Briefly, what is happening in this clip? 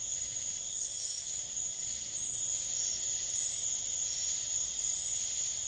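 Night chorus of crickets and other insects: a steady high-pitched trill, with another insect calling in short, regular pulses over it.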